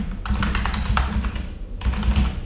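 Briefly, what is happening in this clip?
Typing on a computer keyboard.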